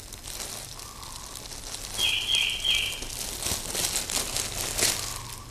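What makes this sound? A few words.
plastic bag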